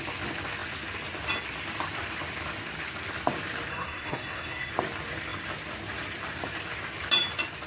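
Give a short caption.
Sliced onions deep-frying in hot ghee and oil in a karahi: a steady sizzle as they cook down to crisp golden-brown beresta. A wooden spatula stirs them, with a few sharp knocks against the pan.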